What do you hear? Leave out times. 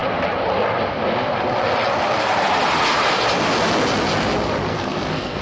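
Twin jet engines of a MiG-29 fighter, two Klimov RD-33 turbofans, running continuously as the jet manoeuvres overhead. It is a loud, steady jet noise whose tone sweeps slowly up and down as the aircraft moves.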